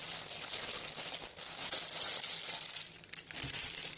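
Crinkling and rustling of plastic being handled, busy and irregular for about four seconds, then dying down.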